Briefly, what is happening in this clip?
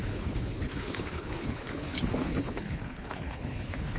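Mountain bike riding dirt singletrack: wind buffeting the chest-mounted action camera's microphone and tyres rolling over the dirt, with frequent small clicks and rattles from the bike over bumps.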